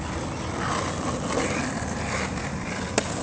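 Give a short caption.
Skateboard wheels rolling over asphalt as a skater rides a manual past.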